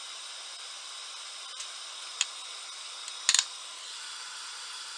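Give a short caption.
Steady hiss with a few light clicks.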